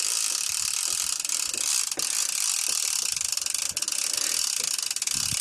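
A conventional fishing reel's drag ratchets in a fast, continuous buzz of clicks as a hooked goliath tigerfish pulls line off against the bent rod.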